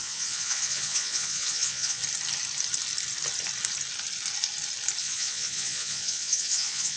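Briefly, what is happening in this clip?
Rolled crepes filled with cottage cheese frying in bubbling hot fat in a pan, a steady high sizzle throughout.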